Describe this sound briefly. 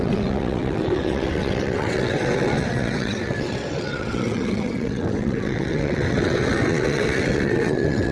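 Steady din of motor traffic with wind buffeting the microphone.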